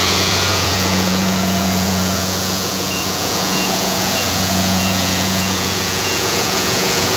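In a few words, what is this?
combine harvester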